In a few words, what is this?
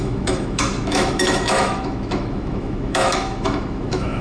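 wrench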